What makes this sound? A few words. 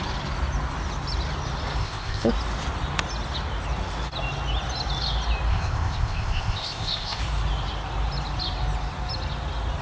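scissors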